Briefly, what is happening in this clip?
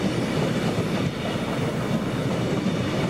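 Caledonian Sleeper coaches rolling past at speed.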